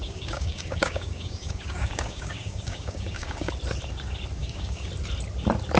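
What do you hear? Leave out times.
Outdoor ambience with a steady low wind rumble on the microphone, scattered soft clicks and rustles from hands working raw duck in a plastic bowl, and faint high chirps in the background.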